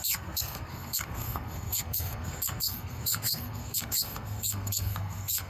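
Tiakia mini frame pump being hand-pumped into a Presta-valve bike tyre through its screw-on hose: a short, high-pitched sound on each push and pull of the handle, about two to three a second. The strokes stop a little after five seconds in.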